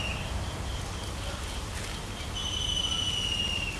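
A high, thin whistle-like animal call from outdoor wildlife: a long steady note sliding slightly down in pitch, ending about a third of a second in and sounding again for about a second and a half near the end.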